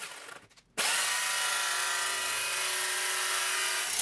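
Handheld jigsaw cutting through sheet aluminum, a steady power-tool whine that starts abruptly about a second in after a brief gap. Near the end it gives way to a different tool's steady whine.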